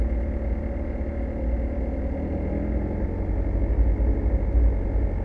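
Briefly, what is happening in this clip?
A vehicle driving along, its engine and road noise over a constant deep rumble; the engine's pitch rises a few times as it speeds up.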